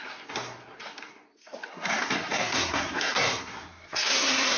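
Insulated electrical wire swishing and rustling in several irregular bursts as it is pulled and coiled by hand, the loudest swish about four seconds in.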